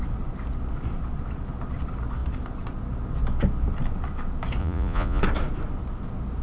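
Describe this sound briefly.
Chromium trading cards being flipped and slid one behind another in the hands, with faint scattered clicks and rustles of card stock.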